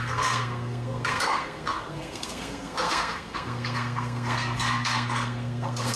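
Computer-table parts and fittings knocking and clinking as they are handled and fitted together during assembly, a few sharp knocks at irregular intervals. Underneath runs a steady low hum that stops about one and a half seconds in and comes back about three and a half seconds in.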